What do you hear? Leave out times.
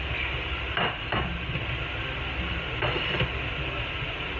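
A few sharp clinks of kitchenware over a steady background hiss.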